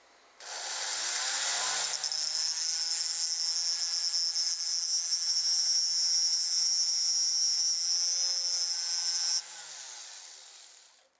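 Flexible-shaft rotary tool with a small cut-off disc spinning up and grinding through thin steel wire, a loud high-pitched whine. Near the end the cutting stops abruptly and the motor winds down.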